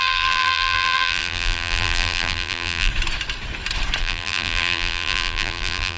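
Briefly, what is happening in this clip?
Retro Cannondale Super V SL full-suspension mountain bike ridden fast down a dirt downhill trail: rattling and knocking over the bumps, with wind rumble on the handlebar microphone.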